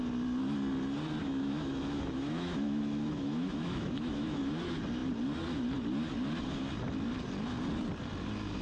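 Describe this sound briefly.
Enduro motorcycle engine heard from an onboard camera while riding a forest trail.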